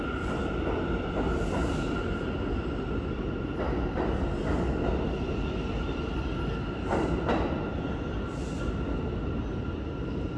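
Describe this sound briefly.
New York City Subway trains.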